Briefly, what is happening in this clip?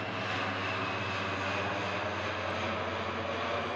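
The four turboprop engines of a Lockheed Martin HC-130J Combat King II drone as the aircraft approaches and passes overhead.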